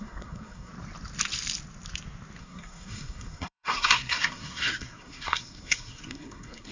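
Water trickling and splashing, with scattered drips over a steady low rumble. The sound cuts out completely for a moment about three and a half seconds in.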